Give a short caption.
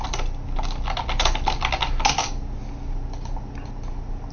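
Computer keyboard typing in short bursts of keystrokes while objects are renamed.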